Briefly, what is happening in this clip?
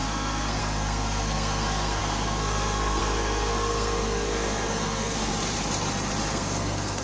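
Kubota Neostar B2441 mini tractor's three-cylinder diesel running steadily under load, its PTO-driven rotary tiller churning through flooded paddy mud during puddling.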